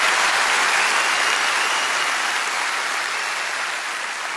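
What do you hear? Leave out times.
Live concert audience applauding as the last low guitar notes die away in the first moment.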